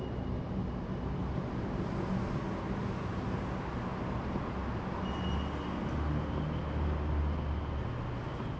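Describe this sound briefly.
Electric light-rail train running with a steady low rumble.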